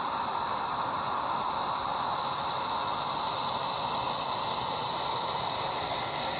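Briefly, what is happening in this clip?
The twin Pratt & Whitney F119 turbofan engines of an F-22 Raptor running at low taxi power: a steady high whine over a rushing rumble.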